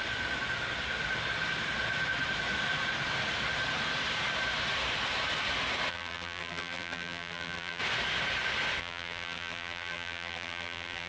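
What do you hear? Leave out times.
Model trains running on the layout track: a steady rolling rumble of wheels on rails with a constant high-pitched whine.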